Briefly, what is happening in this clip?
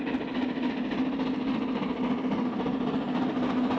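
GWR Castle Class 4-6-0 steam locomotive approaching at speed with a loaded train, growing louder.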